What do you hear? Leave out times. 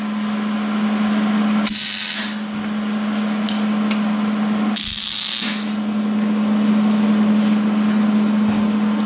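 Arc welder tack-welding a steel pipe to a base plate.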